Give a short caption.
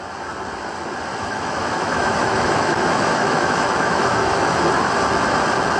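Engines of a pack of dirt late model race cars and a pace semi-truck running at pace-lap speed.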